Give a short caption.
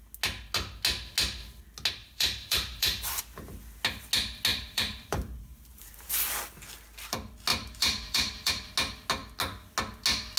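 Ball-peen hammer giving light taps to a new pinion seal, driving it into a Dana 30 front differential housing.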